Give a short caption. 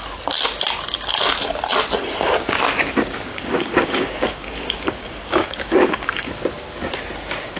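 Close-miked crunchy chewing of a razor clam wrapped in a lettuce leaf.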